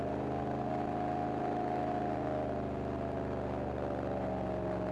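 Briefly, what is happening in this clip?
Airboat engine and propeller running under way, a loud steady drone.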